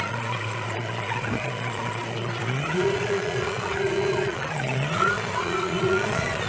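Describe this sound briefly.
Tractor engine heard faintly from inside the cab.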